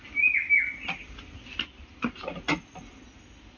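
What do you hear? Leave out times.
A bird gives three short high chirps over scattered, irregular sharp knocks and clicks.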